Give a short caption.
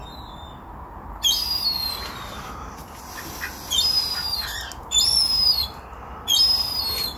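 Young gull calling over and over in thin, high-pitched peeps. The short calls come in quick runs, two to four at a time, with brief pauses between.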